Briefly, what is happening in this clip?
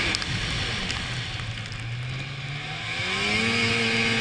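1993 Polaris Indy 340 snowmobile's two-stroke engine under way.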